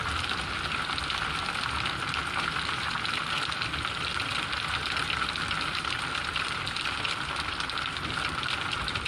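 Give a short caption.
Steady heavy rain: an even hiss of a downpour falling on trees and wet pavement.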